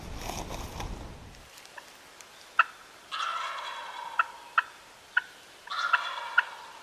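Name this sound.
turkey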